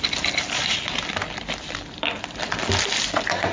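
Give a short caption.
Crackling and crinkling of a thin clear plastic container being handled as sand and small stones go into it.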